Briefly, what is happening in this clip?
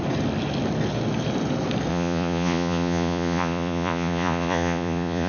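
Rascal 235 electric mobility scooter driving slowly across wet concrete: a steady hiss from its motor and tyres on the wet surface, with scattered light clicks.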